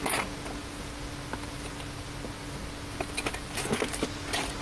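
Hands rummaging through an open plastic Kenmaster B380 toolbox: metal tools clicking and clattering against each other and the plastic, and plastic bags rustling. The handling comes in short, irregular bursts, with the loudest clatter near the end.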